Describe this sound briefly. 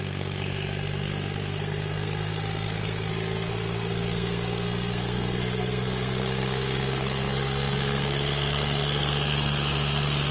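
John Deere tractor's diesel engine running steadily under load as the tractor churns through deep paddy mud on cage wheels. It grows louder as it approaches.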